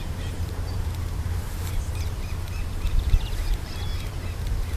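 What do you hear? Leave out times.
Birds calling outdoors: runs of short, repeated calls, over a low steady rumble.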